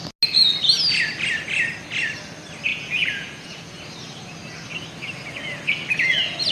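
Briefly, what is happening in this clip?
Songbirds of the dawn chorus singing.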